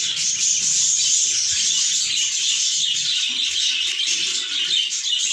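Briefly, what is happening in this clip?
Budgerigars chattering continuously: a dense, raspy, unbroken twittering.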